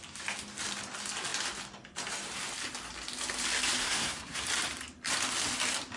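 Paper burger wrapper crinkling and rustling as it is unwrapped by hand, in several bursts with short pauses about one and a half and four and a half seconds in.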